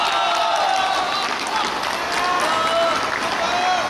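Several football players shouting and cheering together, celebrating a goal just scored. The shouts are loudest in the first second and swell again about three seconds in.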